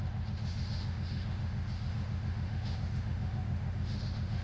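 Soviet TE10-family diesel locomotive's two-stroke 10D100 engine working under power as it approaches, a steady deep rumble. Its horn starts sounding right at the very end.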